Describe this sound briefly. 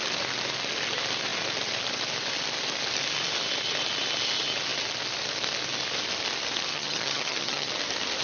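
Heavy rain pouring onto a flooded street, a steady dense hiss of the downpour striking standing water.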